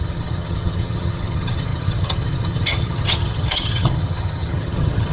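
Vacuum pump running steadily with a low hum while it pumps down the neon processing manifold, with a few light clicks between about two and four seconds in.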